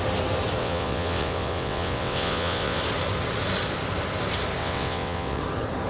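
Rostselmash Vector 410 combine harvester running steadily: a constant machine hum with a few held tones under an even hiss.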